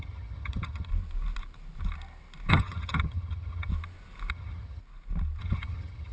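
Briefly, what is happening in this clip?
Snowmobile ride heard through a GoPro housing: an uneven low rumble and buffeting with scattered knocks as the sled runs over the snow trail.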